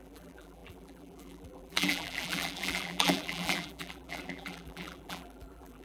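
A wooden spoon stirring and scraping sauce-coated soy curls around a bowl. The scraping starts about one and a half seconds in as a quick run of strokes and tapers off near the end.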